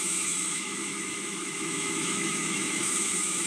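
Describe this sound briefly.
Sawmill saw running steadily.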